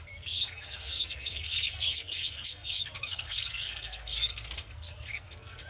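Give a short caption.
Budgerigar warbling and chattering without pause: a fast jumble of chirps, clicks and scratchy squawks, over a low rumble.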